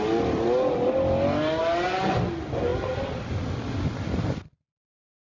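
Lamborghini Aventador LP700-4's V12 engine revving hard as the car pulls away. The pitch climbs for about two seconds, then falls and runs on unevenly. The sound cuts off abruptly about four and a half seconds in.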